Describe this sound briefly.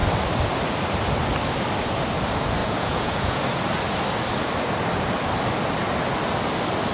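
Steady, even rushing noise of sea surf breaking close by, mixed with wind on the microphone, with no let-up.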